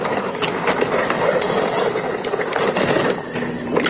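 Hand-cranked rotary apple peeler being turned, its blade shaving the skin off an apple with a steady scraping sound.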